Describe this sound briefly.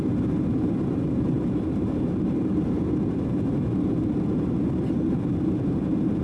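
Steady cabin roar of a Boeing 767-300 in flight, its jet engines and rushing airflow heard from a window seat over the wing. The drone is deep, with a few faint steady whining tones above it.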